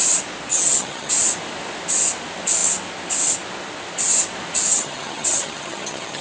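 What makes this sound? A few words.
spray can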